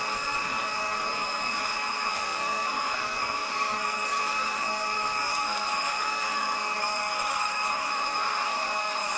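Sunbeam Mixmaster stand mixer running steadily, its electric motor humming as the twin beaters whip egg whites into meringue in a steel bowl.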